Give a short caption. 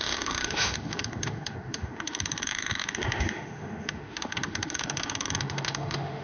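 Fishing reel ratcheting in quick runs of rapid clicks that stop and start.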